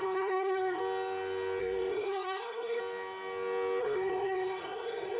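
Montreal Canadiens' hockey goal horn blowing one long, loud chord of several steady tones, held without a break.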